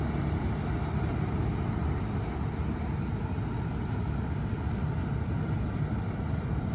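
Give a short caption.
New Holland TC5.30 combine harvester running steadily under load as it cuts and threshes rice, its engine and threshing machinery making a continuous hum.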